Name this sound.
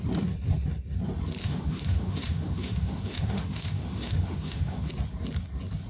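crayon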